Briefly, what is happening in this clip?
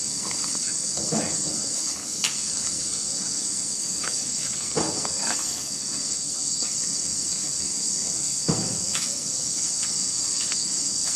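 A steady, high-pitched insect chorus, with occasional faint clicks and taps.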